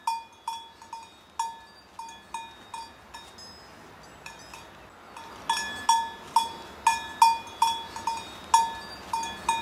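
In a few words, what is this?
cowbell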